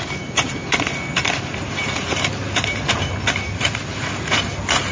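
Hand sickle cutting grass and weeds in a run of short, crisp strokes, about two to three a second.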